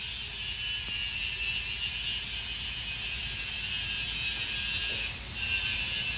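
Steady high-pitched hissing whine from an unseen workshop power tool, over a low rumble; it breaks off for a moment about five and a half seconds in and starts again.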